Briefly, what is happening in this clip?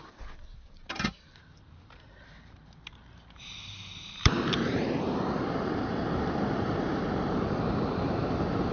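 Handheld gas canister blowtorch lit against the burner of a Sheen X-300 flame gun.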